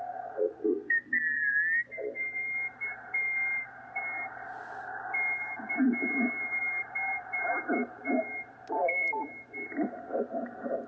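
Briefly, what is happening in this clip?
Lower-sideband voices from the 40 m amateur band coming through a Yaesu FTdx5000MP receiver. The audio sounds narrow and muffled, cut off sharply by the DSP width filter.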